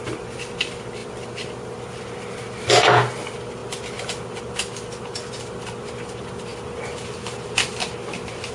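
Small clicks and taps from handling 3D-printed plastic puzzle pieces and a screwdriver as a long screw is driven into the puzzle, with one louder clatter about two and a half seconds in. A faint steady hum sits underneath.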